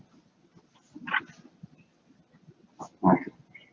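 Two short, muffled vocal sounds from a person, about two seconds apart, in a quiet room.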